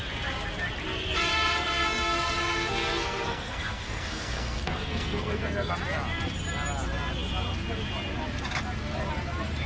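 Busy roadside ambience: a steady low traffic rumble throughout, a vehicle horn held for about two seconds near the start, then the chatter of many voices.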